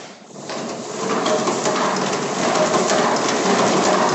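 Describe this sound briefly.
Pelikan Rotafix 88 hand-cranked stencil duplicator from the 1950s being cranked.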